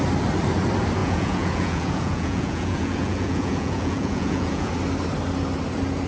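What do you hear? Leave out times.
John Deere 975 combine's six-cylinder diesel engine running steadily.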